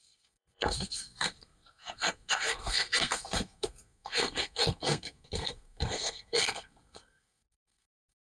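Small scissors snipping around the edge of stamped card stock: an irregular run of short cuts mixed with the rustle of the card being turned, starting about a second in and stopping about seven seconds in.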